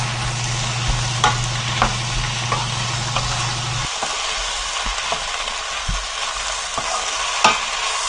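Fish cake, shishito peppers, onion and carrot sizzling in oil and soy sauce in a frying pan as a wooden spoon stirs them, with a few sharp clicks of the spoon against the pan. A low steady hum underneath stops about halfway through.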